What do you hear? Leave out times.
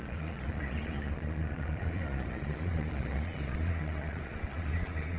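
Outboard engines of a Monterey sport boat running as it cruises past at low speed, a steady low drone.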